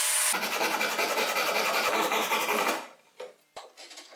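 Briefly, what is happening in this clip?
Jobsite table saw with a dado stack cutting rebates in plywood.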